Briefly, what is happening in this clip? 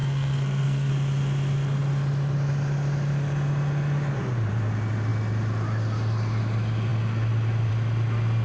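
Car engine and road noise inside the cabin at motorway speed, about 150–160 km/h: a loud, steady low engine drone over tyre and wind noise.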